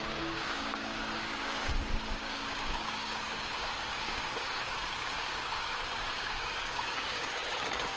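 Water running steadily in a pond waterfall, with a brief low thump about one and a half seconds in.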